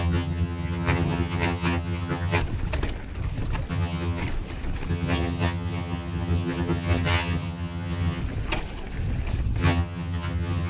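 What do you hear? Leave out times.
Mountain bike riding down rocky dirt singletrack: steady wind rush on the microphone, with the tyres crunching over dirt and rock and frequent short clatters and rattles from the bike jolting over bumps.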